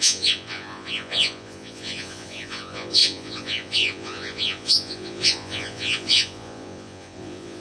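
Pet budgies and finches chirping: a quick run of short, sharp high calls, easing off about six and a half seconds in.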